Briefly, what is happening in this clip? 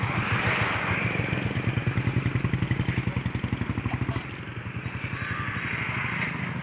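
Motorcycle engine idling with an even, rapid thumping.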